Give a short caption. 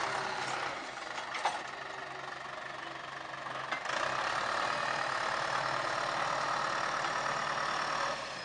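John Deere farm tractor's diesel engine working under load as it drags a multi-shank ripper through the soil.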